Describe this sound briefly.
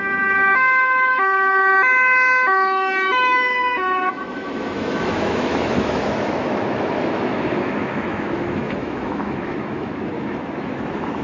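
Dutch emergency vehicles' two-tone sirens, alternating high and low notes.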